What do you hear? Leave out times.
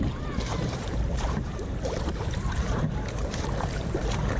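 Paddle blades splashing into the water on alternate sides as a racing kayak is paddled hard, with water rushing along the hull and wind buffeting the microphone.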